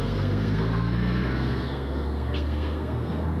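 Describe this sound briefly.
Street traffic.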